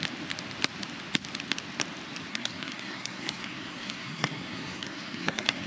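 Campfire crackling, with irregular sharp pops over a steady hiss as magazine pages burn in it.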